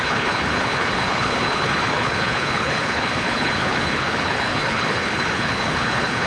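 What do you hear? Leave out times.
The Ste. Claire's steamboat whistle blown on compressed air: one long, steady, breathy rush of air with a faint thin high tone over it.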